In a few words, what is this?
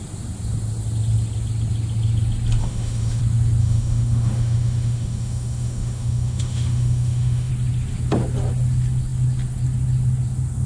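engine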